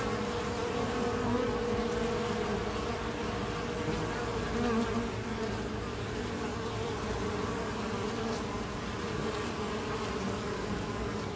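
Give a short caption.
Steady, continuous buzzing of many honeybees flying in and out at a wooden hive entrance, during heavy foraging traffic as the colony brings in pollen.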